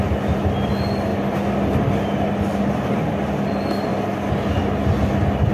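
Steady low background rumble with a continuous low hum, over the faint sound of a pen writing on notebook paper.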